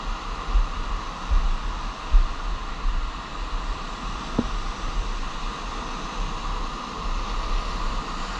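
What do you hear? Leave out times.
Ocean surf washing up the beach as a steady rush, with wind rumbling on the microphone.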